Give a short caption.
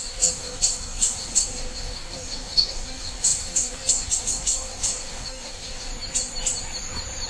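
Forest insects trilling.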